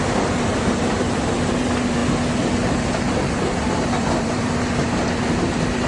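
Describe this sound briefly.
Lippmann 4800R impact crusher plant running while crushing limestone, with a loud, steady mechanical din.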